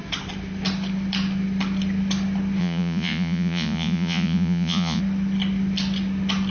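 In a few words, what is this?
clicks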